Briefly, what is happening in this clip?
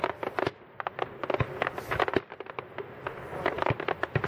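Aerial firework shells bursting overhead in a rapid, uneven string of sharp bangs and cracks.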